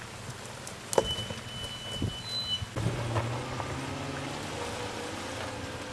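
Off-road 4x4 SUV climbing a steep dirt track. Its engine comes in under load from about three seconds in and holds a steady low note, over a scattered crackle of stones and dirt under the tyres. A sharp knock about a second in is the loudest sound.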